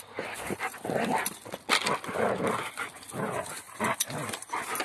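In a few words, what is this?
dog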